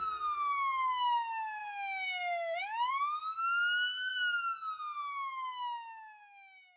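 A siren wail: one tone slides slowly down in pitch, sweeps back up about two and a half seconds in, then slides down again and fades out.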